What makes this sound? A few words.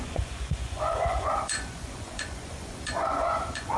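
dog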